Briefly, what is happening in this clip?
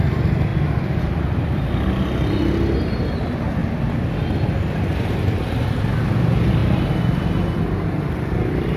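Street traffic: auto-rickshaw and motorcycle engines running, making a steady rumble with no one close by speaking.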